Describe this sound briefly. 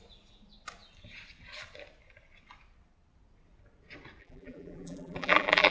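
Cards being handled and laid on a tabletop.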